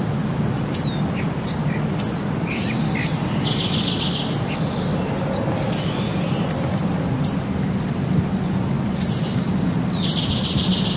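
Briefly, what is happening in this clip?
Birds chirping.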